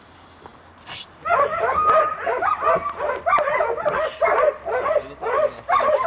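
Puppy giving a quick run of high-pitched whining yips, about three a second, starting about a second in, as it works a padded bite sleeve during bite training.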